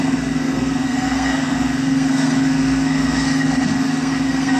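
A small engine running steadily with a constant low hum, with a couple of faint knocks near the end.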